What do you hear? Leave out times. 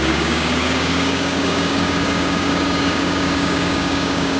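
Compact John Deere diesel tractor engine sped up on the hand throttle with the PTO-driven rear equipment engaged.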